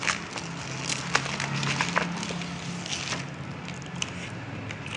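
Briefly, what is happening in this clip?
Clear plastic sleeve crinkling and rustling as it is handled, with scattered clicks and crackles.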